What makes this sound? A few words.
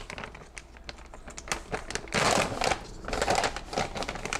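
plastic bag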